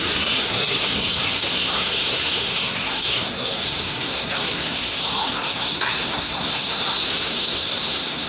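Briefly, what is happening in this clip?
Steak frying in melted butter in a nonstick pan: a steady sizzle as wooden chopsticks push and turn the meat.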